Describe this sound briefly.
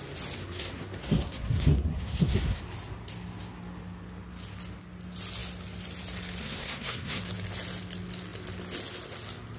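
Plastic crinkling and rustling as a grey plastic mailer bag and the clear plastic sleeve of a barber's cape are handled and turned over, with a few dull bumps along the way.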